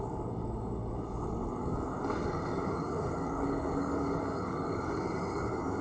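Hydraulic excavator's diesel engine running under load as the machine swings and dumps a bucket of soil into a dump truck: steady, dense engine noise whose hum shifts pitch a little and swells slightly midway.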